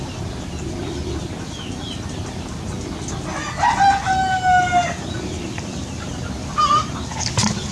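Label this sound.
rooster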